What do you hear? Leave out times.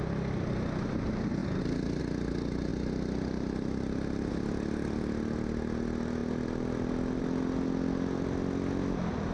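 Racing kart engine at high revs.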